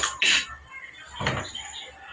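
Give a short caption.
A long steel knife blade scraped in quick strokes across a sharpening stone.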